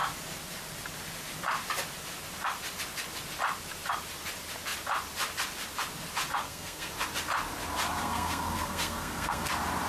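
Irregular sharp clicks and ticks, roughly one a second, from the cat pawing at a battery-powered rotary cat toy. About eight seconds in, a steady small electric motor hum starts as the toy's wand runs under its fabric cover.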